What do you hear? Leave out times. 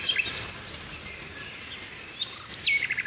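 Several birds calling throughout: short chirps, fast trills and runs of quickly repeated notes, over a steady outdoor background hiss.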